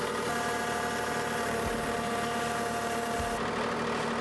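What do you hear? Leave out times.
Kubota L2502 tractor's diesel engine running steadily.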